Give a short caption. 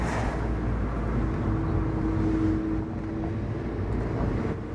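Car driving along a street: steady engine and road rumble, with the engine's pitch slowly rising and falling as it speeds up and eases off.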